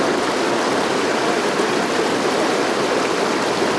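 Fast water rushing and churning over a shallow rocky ledge, a steady, even rush.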